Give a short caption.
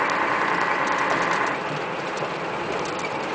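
Ikarus 395 coach on a Scania chassis on the move, heard from inside the passenger cabin: steady engine and drivetrain noise with high whining tones that shift in pitch a few times.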